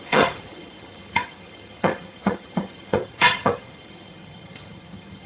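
Clear acrylic stamp block being tapped against an ink pad to ink a rubber stamp, making about nine short, sharp plastic taps at an uneven pace.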